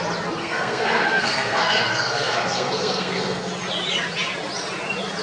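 Many small birds chirping together: a dense run of short, quick, falling chirps that overlap throughout, over a steady low hum.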